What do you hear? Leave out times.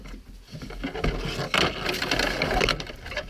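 Irregular knocks and bumps of a paddle and gear against a canoe's hull and gunwales, picked up close through the boat, over a low rumble of handling.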